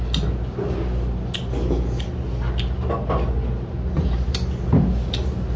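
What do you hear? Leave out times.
Scattered light clinks and taps of tableware as a plastic makgeolli bottle is picked up, poured into a small bowl and knocked back down on a wooden table.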